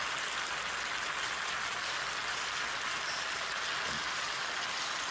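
Sliced chicken, onions and bell peppers sizzling in an electric skillet: a steady, even hiss.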